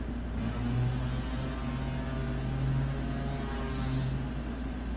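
A steady low motor drone that swells about a second in and fades again near the end, over a constant low hum.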